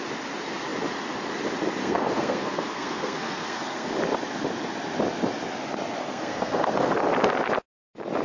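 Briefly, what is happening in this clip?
Surf washing up a sandy beach, with wind buffeting the microphone in gusts.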